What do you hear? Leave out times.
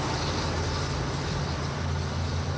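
Heavy diesel trucks going by on an open road.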